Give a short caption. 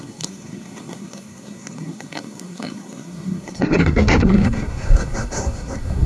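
Close handling noise as a sheepshead is held against the camera and lowered for release. A few faint ticks come first.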